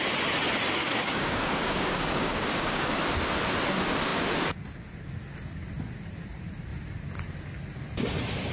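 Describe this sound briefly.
Small waterfall spilling down a rock face: a loud, steady rush of water. The sound cuts abruptly a few times, first to a quieter rush of a shallow stream.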